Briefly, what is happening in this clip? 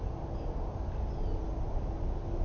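Outdoor background: a steady low rumble with a faint hum, and a few brief faint high bird chirps.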